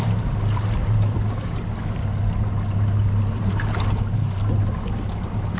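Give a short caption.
Steady low hum of a boat's motor running, with wind and sea noise around it.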